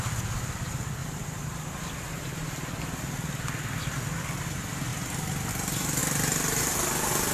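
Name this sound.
engine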